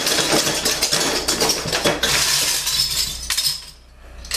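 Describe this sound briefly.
Metal bottle caps dropping through the top slot of a glass-fronted shadow box and clattering onto the pile of caps inside. They come in long runs of rapid clinking, broken by a few short pauses.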